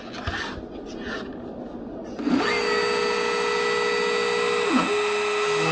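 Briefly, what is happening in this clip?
A few faint knocks as an ice tray is handled.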